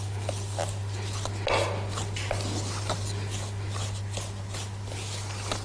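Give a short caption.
Wooden spoon stirring and scraping flour into a crumbly shortbread dough in a glass bowl: soft scrapes and light ticks.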